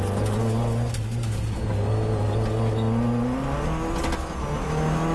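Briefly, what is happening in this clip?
Peugeot 205 GTI rally car's four-cylinder engine running hard, heard from inside the cabin.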